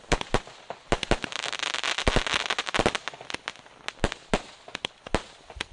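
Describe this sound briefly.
A 240-shot sky shot fireworks cake firing.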